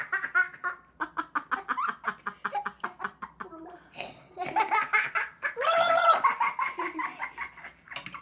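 Young children laughing hard, in quick rhythmic bursts of giggling, with a louder, drawn-out laugh or squeal from about four and a half to six and a half seconds in.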